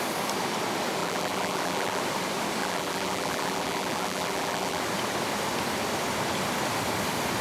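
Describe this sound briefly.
A small stream running over rocks.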